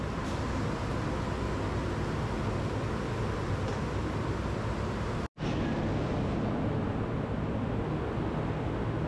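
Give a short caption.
Steady loud roar of commercial kitchen equipment.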